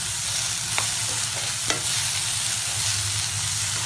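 Shallots, green chillies and freshly added tomato sizzling in hot oil in a non-stick wok while being stirred with a metal spoon, which clicks against the pan a few times. A low steady hum runs underneath.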